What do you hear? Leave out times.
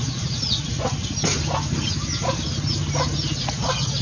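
Birds chirping busily, many short high chirps in quick succession over a steady low hum, with a few sharp clicks.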